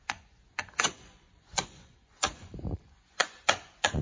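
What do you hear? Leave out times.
Kick starter of a Honda Lead 100 two-stroke scooter worked again and again for a compression test. The engine turns over without catching, giving runs of sharp clicks and knocks with short pauses between kicks.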